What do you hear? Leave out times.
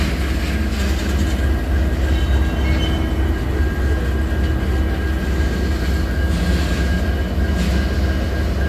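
Union Pacific SD40N diesel freight locomotives running with a steady low rumble and hum as the train creeps slowly along, a tank car rolling past.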